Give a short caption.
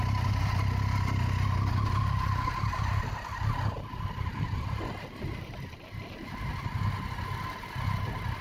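Triumph Street Triple 675's inline three-cylinder engine running steadily at idle, with no revving.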